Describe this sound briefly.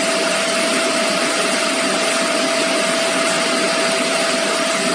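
Steady machine drone with a constant hum, with a few short, light metallic clicks scattered through it as the sanding machine's belt-tensioner fittings are handled.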